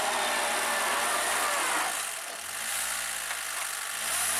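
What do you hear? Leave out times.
Engine of a homemade mini-tractor running as the tractor drives close past, its revs rising and falling.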